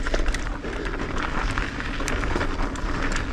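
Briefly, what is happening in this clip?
Mountain bike rolling fast down rocky dirt singletrack: knobby tyres crunching over dirt and loose stones, with frequent sharp clicks and rattles from the bike over the bumps, over a low rumble of wind on the microphone.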